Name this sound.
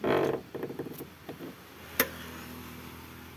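car door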